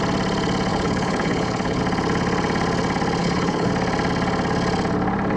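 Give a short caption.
Scroll saw running steadily.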